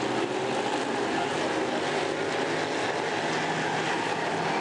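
Several semi late model dirt-track race cars' engines running at racing speed together, a loud steady drone of overlapping engine notes whose pitch wavers slightly.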